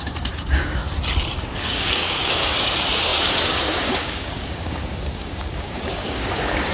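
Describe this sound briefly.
Outdoor beach ambience: a low wind rumble on the microphone.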